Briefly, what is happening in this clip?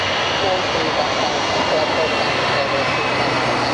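Boeing 757's two Rolls-Royce RB211-535E4B turbofan engines running at taxi power as the airliner rolls along the taxiway: a steady jet whine with thin high tones over a rushing hiss.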